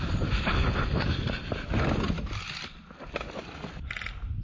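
Wind buffeting the microphone with a rough, uneven rumble, while footsteps crunch over sandy, gritty ground. About four seconds in comes a short burst of rapid clicking.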